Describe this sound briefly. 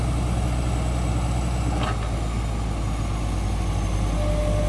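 Heavy diesel engines of a bogged Komatsu D85ESS bulldozer and a SANY SY215C excavator working under load to free the dozer from mud.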